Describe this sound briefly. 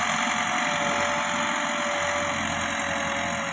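Massey Ferguson 375 tractor's four-cylinder diesel engine running under load as it pushes soil with its front blade.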